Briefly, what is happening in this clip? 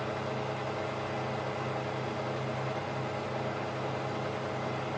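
Metal lathe switched on and running steadily, its motor and spinning three-jaw chuck giving a steady machine hum with a sharp rise as it starts.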